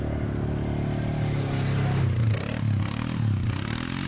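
ATV (quad bike) engine running under load as it climbs a sand slope. It revs up and down several times from about halfway through.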